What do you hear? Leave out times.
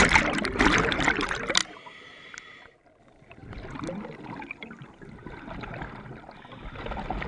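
A diver breathing underwater through a scuba regulator: softer hissing inhalations alternate with bursts of exhaled bubbles.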